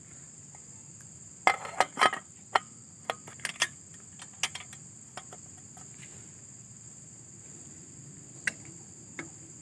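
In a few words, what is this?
metal cup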